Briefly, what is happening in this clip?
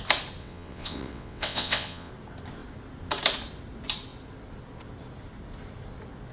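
Open-end wrench clicking on the spindle of an electric bike's pedal as it is refitted and turned, stroke by stroke, to unscrew the right pedal.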